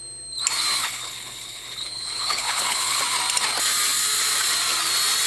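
Handheld drill boring a pilot hole into a snapped half-inch bolt for a screw extractor. It runs in a short burst about half a second in, then steadily with a high whine until it cuts off suddenly at the end.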